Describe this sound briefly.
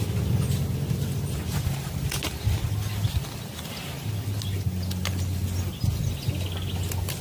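Pruning shears snipping through an orange-tree stem.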